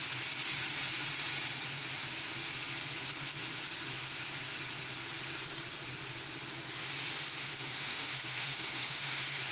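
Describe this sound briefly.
Chopped onions, green chillies and ginger-garlic paste sizzling in hot oil in a non-stick frying pan over a full gas flame, stirred now and then with a wooden spatula.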